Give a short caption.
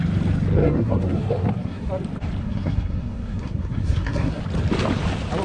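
Twin 115 hp outboard motors idling steadily, a low hum under wind noise on the microphone.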